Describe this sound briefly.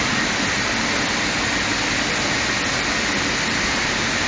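Older-style dryer blowers on a WashTec SoftCare Evo gantry car wash running at full power during the drying pass: a loud, steady rush of air with a high whine over it.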